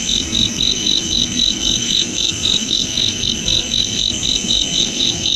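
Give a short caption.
Night insect chorus.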